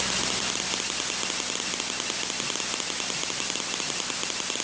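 Aerobatic plane's piston engine idling, heard through the cockpit intercom as a low steady hum with rapid, even ticking, about ten ticks a second.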